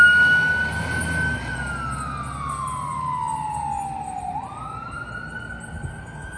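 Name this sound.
siren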